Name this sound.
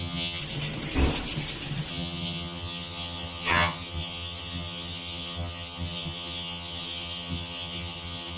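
water tap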